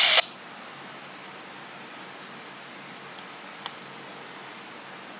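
Scanner radio hiss from a railroad defect detector's transmission, cutting off suddenly less than half a second in. After it comes a faint steady background with one small click a little past the middle.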